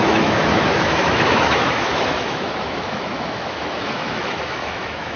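Ocean waves washing in a steady rush of surf, slowly fading.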